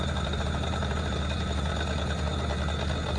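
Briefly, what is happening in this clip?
Truck-mounted borewell drilling rig running at work: a steady, loud drone of its engine and air compressor, with a high whine on top.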